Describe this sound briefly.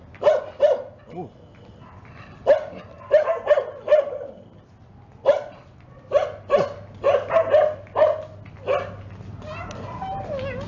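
Several fierce dogs barking loudly and repeatedly in clusters of barks with short pauses between them.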